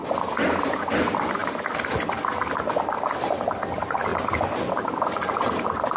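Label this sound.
bubbling water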